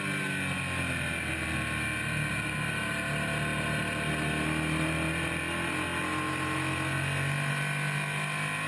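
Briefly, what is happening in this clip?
Race car engine heard from inside the cockpit at racing speed.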